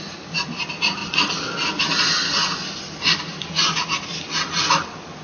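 Pencil scratching across paper in a run of quick sketching strokes that stop about four and a half seconds in.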